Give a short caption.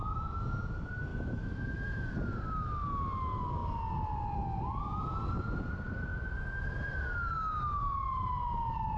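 Emergency vehicle siren on a slow wail.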